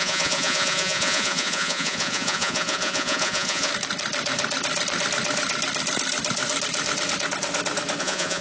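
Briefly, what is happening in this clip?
Industrial direct-drive sewing machine stitching continuously during free-motion quilting: a rapid, even clatter of needle strokes over the steady hum of its motor.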